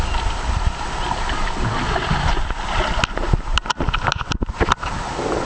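Water rushing and splashing in a water slide's run-out lane, with low rumble and a handful of sharp knocks from water hitting the wet camera's microphone in the second half.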